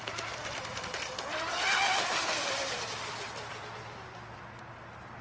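Sigma Evo radio-controlled speedboat's engine whining as the boat passes close at speed, loudest about one and a half seconds in, then dropping in pitch as it moves away.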